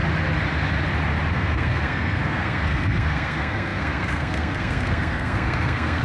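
Steady low rumble of outdoor background noise, even throughout, with no distinct events standing out.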